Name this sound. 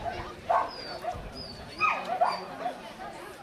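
dog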